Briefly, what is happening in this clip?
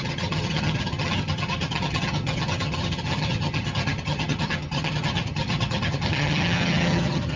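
Classic cars' engines running as they drive slowly past one after another.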